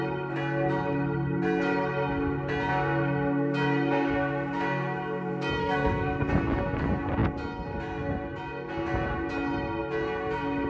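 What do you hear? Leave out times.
Three 1964 Otto church bells, tuned C-sharp, F-sharp and A-sharp, swinging and ringing together as a partial peal for Sunday service. Their strokes overlap in a dense, uneven stream over the lasting hum of the bells.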